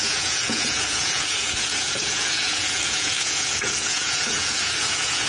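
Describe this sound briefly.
Ground meat and sliced onions sizzling in a stainless steel pot as a spatula stirs and scrapes them, with a few knocks of the spatula against the pot.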